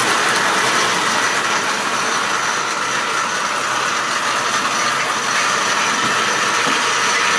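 Model railway trains running round the layout: a steady whirr of small electric locomotive motors with wheels rolling and rattling on the track.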